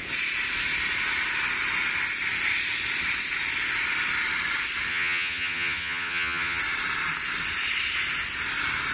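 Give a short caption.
Plasma torch of a gantry CNC plasma cutting table cutting 2 mm galvanized steel sheet.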